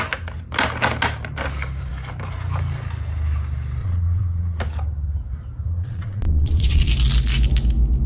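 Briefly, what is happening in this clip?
Marbles dropped onto a wooden marble-run track and rolling down a carved zigzag groove, clacking against the wood and each other.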